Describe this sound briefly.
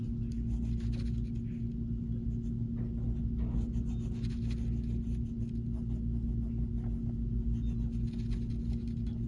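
Purple wax crayon scratching back and forth across coloring-book paper in repeated strokes, over a steady low hum.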